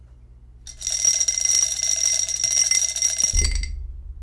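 Two plastic dice rattling rapidly inside a clear cup as they are shaken for about three seconds, ending with a dull thump as the cup is brought down on the mat.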